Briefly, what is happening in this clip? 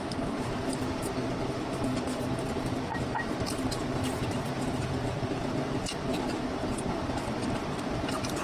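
Close-up eating sounds: chewing and crunching of fried breaded chicken nuggets, heard as many small crisp mouth clicks.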